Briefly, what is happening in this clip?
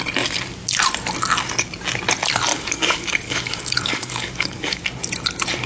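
Close-miked eating of a fresh rice-paper spring roll with shrimp, pork and lettuce: biting and chewing in irregular bursts, with crunching and wet mouth sounds.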